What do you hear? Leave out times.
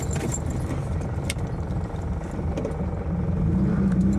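Car engine and road noise heard from inside the cabin of an older sedan moving slowly.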